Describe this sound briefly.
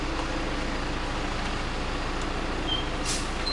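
John Deere tractor's diesel engine running steadily, with a few short clicks over it.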